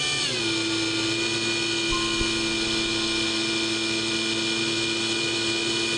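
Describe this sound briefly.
Electric motor and propeller of a small electric RC Yak-54 model plane heard from onboard.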